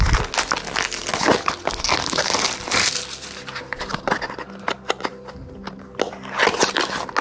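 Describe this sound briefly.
Small cardboard box being unpacked: a knife slitting the packing tape, cardboard flaps rustling and clicking as the box is opened.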